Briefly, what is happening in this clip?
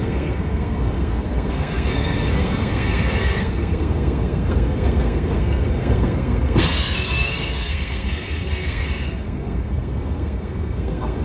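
Loaded CSX freight train rolling past with a steady low rumble.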